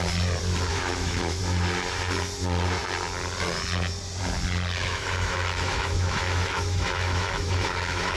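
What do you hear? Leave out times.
Radio-controlled helicopter in flight, its rotor and motor droning steadily, the pitch sweeping up and down as it manoeuvres.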